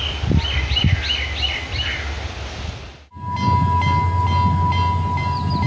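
Diesel passenger train running along the line, a low rumble with birds chirping over it. About halfway the sound switches to a louder, steady rumble with a constant high whine.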